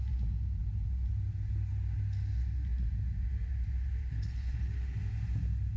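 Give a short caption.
A loud, steady low rumble from the stage show's sound, thick in the bass with no clear beat, and faint wavering voices above it.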